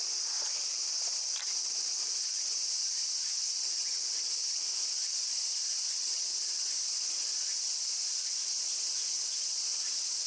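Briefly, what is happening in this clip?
Steady high-pitched drone of a summer insect chorus, an even buzz that does not change.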